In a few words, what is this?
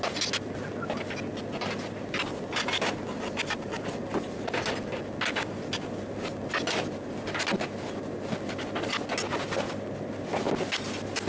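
welder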